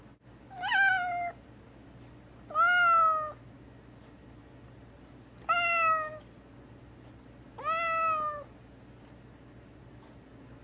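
Gray tabby cat meowing four times, a few seconds apart, each meow under a second long and falling slightly in pitch at the end.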